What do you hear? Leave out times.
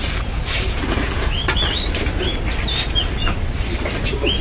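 Small birds chirping repeatedly in short calls, with a few sharp crisp crunches and clicks as puffed fuchka shells are bitten and eaten.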